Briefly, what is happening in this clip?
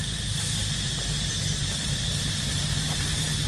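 Outdoor ambience: a steady high insect drone over a constant low rumble.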